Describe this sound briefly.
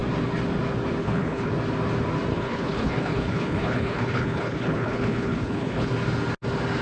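Dog grooming blower dryer blowing air steadily through its hose: a constant rush of air with a steady motor whine underneath.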